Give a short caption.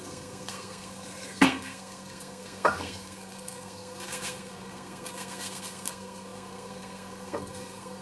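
A frozen tomato being rubbed on a small metal hand grater: a soft rasping scrape with scattered sharp clinks of metal against the bowl.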